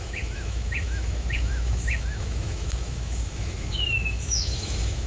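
Birds calling: a short chirp repeated four times, about every half second, then a falling whistled note about three and a half seconds in. Under it runs a low steady rumble.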